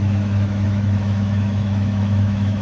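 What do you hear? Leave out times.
Arçelik 7103 Y front-loading washing machine running its wash, a steady low motor hum.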